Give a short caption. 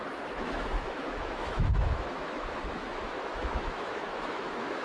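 Shallow stream running over a rocky bed: a steady hiss of flowing water.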